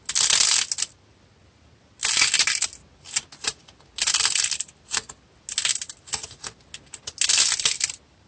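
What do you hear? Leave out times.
A clay sculpture head being squeezed and crushed by hand.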